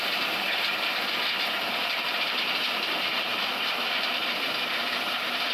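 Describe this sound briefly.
John Deere combine harvester running steadily while harvesting corn.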